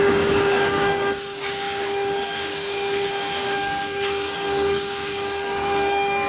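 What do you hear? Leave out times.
CNC wood router with automatic loading and unloading running, giving a steady machine whine.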